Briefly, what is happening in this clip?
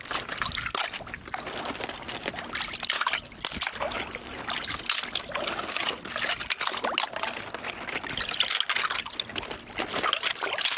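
Water sloshing and splashing in a shallow plastic tub as toy cars and trucks are pushed about and dunked by hand. There are frequent small knocks of the toys against each other and the tub.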